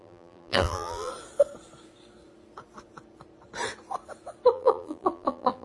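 A person laughing: a loud burst just under a second in, then a run of quick, evenly spaced ha-ha pulses with a wheezy breath in the middle.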